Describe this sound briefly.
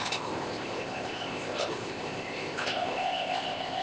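Steady background din of a busy food-stall kitchen and hawker centre, with scattered sharp knocks and clinks of utensils and plates.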